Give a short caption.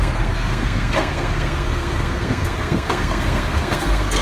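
Scorpion automated side-loader garbage truck working a row of carts: the diesel engine runs under load while the hydraulic arm sets down, grabs and lifts carts, with knocks from the carts and arm and short air-brake hisses.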